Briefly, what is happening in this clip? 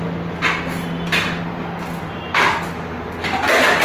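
Plastic toddler tricycle being pushed and jostled on a tiled floor: short rattling, scraping bursts of plastic wheels and parts.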